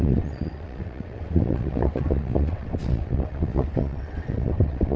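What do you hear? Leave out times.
Union Pacific local freight train, a diesel locomotive hauling boxcars, rolling by: a continuous low rumble of engine and steel wheels on rail that swells and eases, with occasional wheel squeal.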